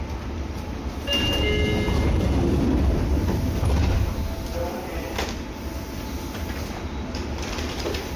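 Seibu 6000 series train with Hitachi GTO-VVVF inverter running, heard inside the car near the line breaker: a steady low rumble. About a second in it swells louder with high whining tones and a heavy thump near the middle, then settles back to the plain rumble.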